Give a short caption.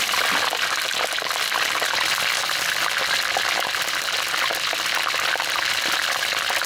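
Whole frogs deep-frying in bubbling hot oil in a steel wok: a steady, crackling sizzle.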